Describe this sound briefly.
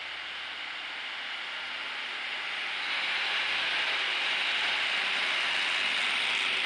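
Class 156 Super Sprinter diesel multiple unit running along the platform with a low engine hum.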